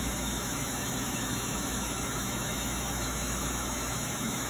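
Forced-air pet grooming dryer running steadily: a constant, even rush of blown air.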